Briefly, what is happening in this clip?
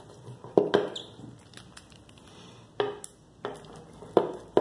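Old wire cutters biting into the coiled steel cable of a Kryptonite bike lock: about eight sharp, irregular crunches as the jaws squeeze and work into the cable.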